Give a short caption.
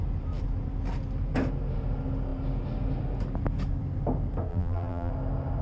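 Kenworth semi truck's diesel engine idling steadily with the PTO engaged, driving the hydraulic pump for the lowboy trailer's gooseneck.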